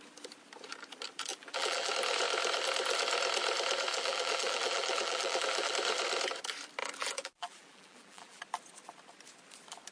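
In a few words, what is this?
sewing machine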